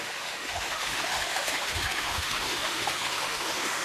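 Water running steadily out of a farm drain, a constant rushing flow.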